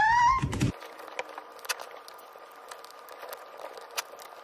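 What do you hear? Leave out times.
Cat meowing insistently: about five short, high, upward-curving meows in quick succession.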